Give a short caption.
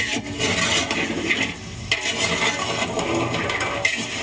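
Chopped okra being stirred and scooped with a metal spoon in a bowl: uneven rustling and scraping with small clicks, in bursts.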